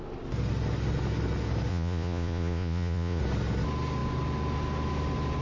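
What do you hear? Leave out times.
Boat engine running steadily, with wind and water noise.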